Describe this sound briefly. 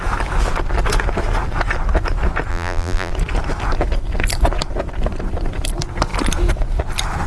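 Close-miked eating sounds: chewing and wet mouth sounds, with many small crackles and scrapes from fingers handling and pulling apart a soft mung bean pastry.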